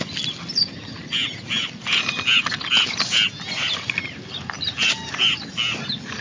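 Small birds chirping in quick, repeated short calls, in runs of several a second, with a few sharp clicks and knocks from a plastic toy truck being handled on the dirt.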